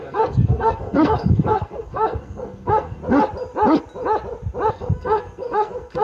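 Bakarwal dog barking in a fast, steady run of short barks, about three a second.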